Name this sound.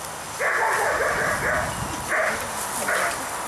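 dog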